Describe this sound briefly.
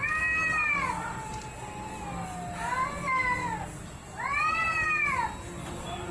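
Street cats in a face-off yowling.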